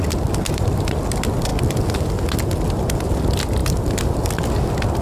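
Wood fire crackling, with a few sharp pops standing out, the loudest about half a second in, over a steady low rumble of wind.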